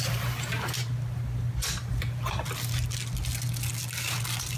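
Scattered small clicks and light rustles of things being handled, a few seconds apart, over a low steady hum.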